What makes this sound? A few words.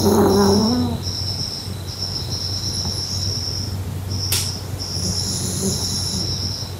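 dog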